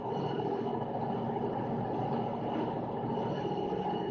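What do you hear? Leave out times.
Kleen Kut meat wet saw, a vertical band saw, running steadily while its blade cuts through beef shoulder clod pushed into it by hand.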